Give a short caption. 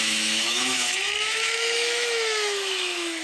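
Corded Ryobi angle grinder cutting into the heel of a plastic ski boot to take off its pivot rivets, with a hissing grind while the disc is in contact. The motor's whine sags in pitch each time the disc bites under load and climbs back as it eases off.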